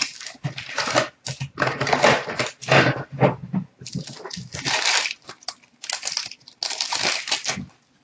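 Packaging of a hockey card hobby box being torn and crinkled open, with the foil card packs rustling as they are lifted out and handled. The crinkling and tearing comes in irregular bursts and dies away about seven and a half seconds in.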